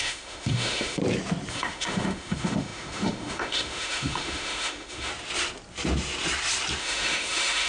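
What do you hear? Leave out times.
Kitchen handling sounds during cooking: irregular knocks, taps and scrapes of wooden and metal utensils and dishes.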